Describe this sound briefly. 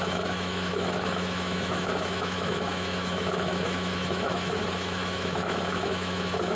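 Ecovacs Deebot X1 Omni base station running a cleaning-station cycle.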